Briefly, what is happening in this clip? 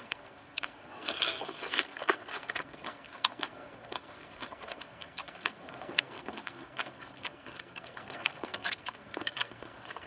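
Close-up mukbang eating sounds as grilled octopus is chewed: many sharp wet mouth clicks and smacks.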